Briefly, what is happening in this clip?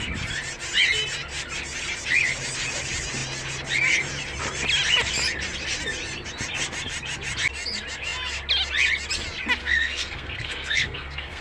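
A group of caged zebra finches calling: many short, repeated chirping calls from several birds, overlapping one another.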